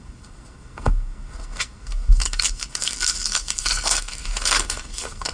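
A single sharp tap about half a second in, then a foil trading-card pack being torn open by hand, its wrapper tearing and crinkling for about three seconds.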